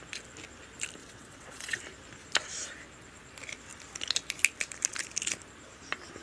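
Close-miked chewing and biting of a handful of mutton biryani eaten by hand: wet mouth clicks and crunchy bites, in a quick run about four seconds in.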